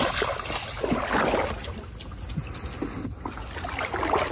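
Water splashing and sloshing as hands and legs move through shallow river water, groping for prawns: a run of splashes in the first two seconds, then quieter, with a few smaller splashes near the end.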